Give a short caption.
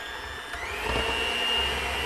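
Electric mixer beating egg whites toward stiff peaks: its motor whines up as it starts.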